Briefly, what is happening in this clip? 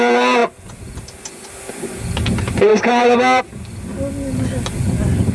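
Raised voices calling out in short bursts.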